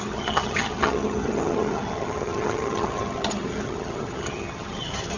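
A steady low buzzing hum, with a few light clicks and rattles of loose wiring being handled in a plastic crate.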